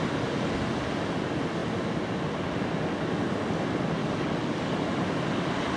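Sea surf washing steadily onto the shore, a continuous even rush with no distinct breaks.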